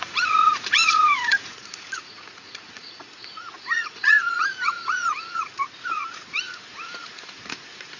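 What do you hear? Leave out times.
Young puppies whimpering and crying in a string of short, high-pitched yelps.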